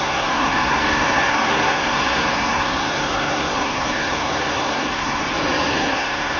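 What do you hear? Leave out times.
Black & Decker heat gun running, blowing a steady rush of hot air over heat-shrink plastic film to shrink it tight around a wooden board.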